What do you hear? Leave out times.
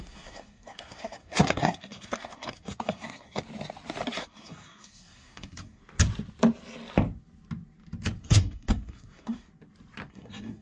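A DEFIANT smart plug being handled and pushed into a wall outlet: a scatter of plastic clicks and knocks.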